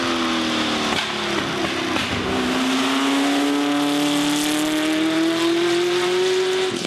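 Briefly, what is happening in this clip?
Historic Formula 1 car engines at full throttle, one car after another, each note climbing in pitch and dropping back at every upshift. The sound changes abruptly several times as one car's run gives way to the next.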